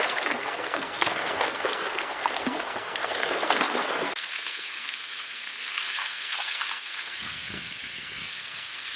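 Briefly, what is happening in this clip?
Shallow stream flowing.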